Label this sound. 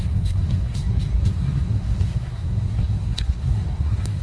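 ambience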